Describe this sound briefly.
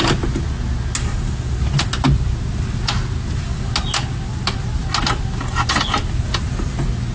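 Scattered light clicks and taps of a screwdriver working the screws and plastic trim of a car's dashboard center panel, over a steady low hum.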